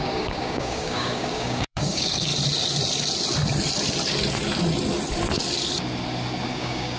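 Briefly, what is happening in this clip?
A quick run of knocks and clatter as a knife scrapes chopped vegetable pieces across a plastic cutting board.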